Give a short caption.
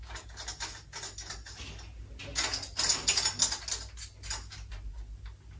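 Ratchet wrench clicking rapidly as nuts are tightened back onto the clamp bolts of a reverse osmosis membrane housing.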